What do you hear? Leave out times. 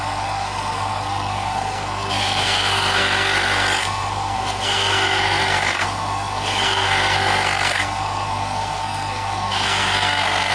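Small bench grinder fitted with waxed buffing wheels, its motor running with a steady hum.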